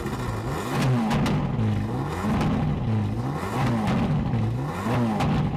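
Ferrari 458 Italia's 4.5-litre V8 through a Capristo aftermarket exhaust, revved in a series of quick blips about once a second, each rising and falling in pitch.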